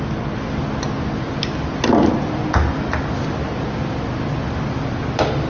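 Sharp metal clicks of a thin steel tool prying string coils off the tuning pins in the bass section of an antique Erard piano. About half a dozen separate ticks, the loudest about two seconds in with a brief ring after it.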